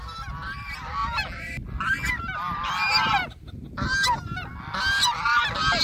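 A flock of domestic geese honking, many calls overlapping in a continuous clamour, with a brief lull about three seconds in.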